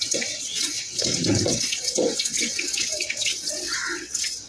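Cooked dal being mashed with a wooden mathu (hand churner): irregular wet sloshing and splashing with light knocks.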